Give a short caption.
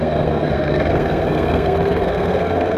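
Mini bike's small engine running steadily under way.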